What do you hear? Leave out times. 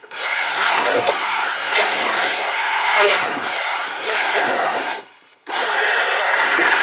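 Hand-held stick blender running in a plastic beaker of ice and ice cream, in four bursts with short pauses between. Its motor pitch keeps sagging and recovering as it loads up on the ice.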